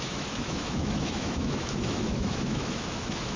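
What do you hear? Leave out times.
Steady rain falling, with thunder rumbling low several times.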